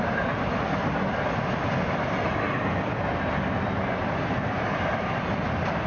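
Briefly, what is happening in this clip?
Double-stack intermodal freight cars of a Florida East Coast Railway train rolling past: a steady, unbroken rumble of steel wheels on the rails.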